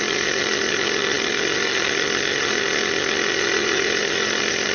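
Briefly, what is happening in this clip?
Ryobi S430 30cc four-stroke overhead-cam string trimmer engine running steadily.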